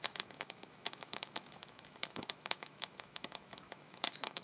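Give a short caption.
Split kindling burning in a stainless-steel secondary-combustion wood stove, crackling and popping irregularly with many sharp snaps.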